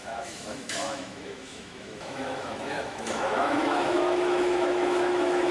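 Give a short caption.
Electric overhead hoist motor running with a steady tone.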